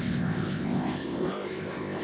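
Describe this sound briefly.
Several motocross dirt bike engines racing on a sand course, their pitch rising and falling as the riders open and close the throttle.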